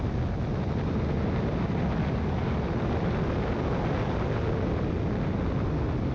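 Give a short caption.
Motorcycle on the move, heard from a camera mounted on the bike: a steady, loud rush of wind and road noise over the engine's drone.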